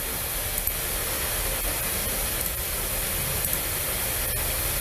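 Steady hiss of the recording's background noise, with a few short faint clicks, a computer mouse being clicked.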